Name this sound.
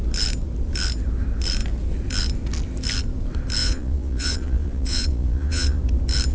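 fishing reel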